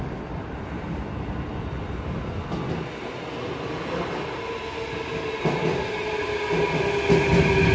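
Athens Metro second-generation train arriving at the platform, growing steadily louder as it draws in. A rumble of wheels on the rails is joined by a whine that falls slightly in pitch as the train slows.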